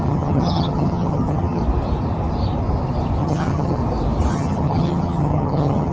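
Steady low outdoor background rumble with faint bird chirps every second or two, and a few short sniffs from a person crying quietly.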